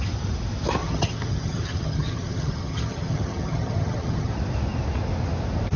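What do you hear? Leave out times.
Tennis balls struck by rackets and bouncing on the court.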